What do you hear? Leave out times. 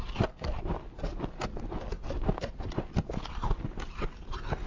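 Dry freezer frost crunching and squeaking in rapid, irregular crunches as it is chewed and squeezed in gloved hands.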